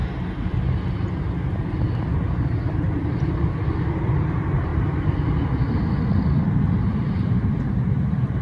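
Jet airliner taxiing at a distance: a steady low rumble of its engines at low power, with a faint high whine above it.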